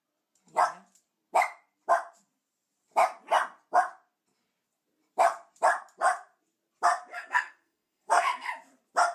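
Small dogs, Yorkshire terriers, barking: about eighteen short barks in quick runs of two or three, with brief gaps between the runs.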